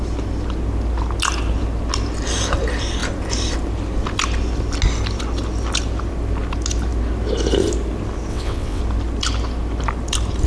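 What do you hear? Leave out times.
Close-miked chewing and biting of bakso meatballs with crunchy bone bits, with scattered crisp crunches and clicks over a steady low hum.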